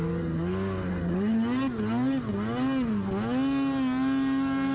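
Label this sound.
snowmobile engine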